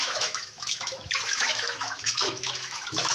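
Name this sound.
water splashing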